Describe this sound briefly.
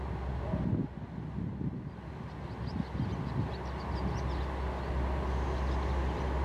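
Diesel railcar engines idling at a station platform, loud and steady with a low drone.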